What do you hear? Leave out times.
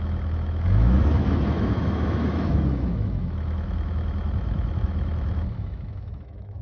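2007 Volvo BL70B backhoe loader's diesel engine running as the backhoe arm is worked, with a steady whine that wavers over the engine note.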